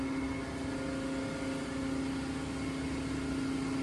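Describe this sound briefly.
Autec rollover car wash machine running.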